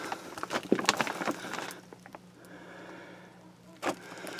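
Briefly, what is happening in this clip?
Plastic vapor-barrier sheeting crinkling and crackling as someone crawls over it, in two spells of rapid crackles with a quieter lull between them.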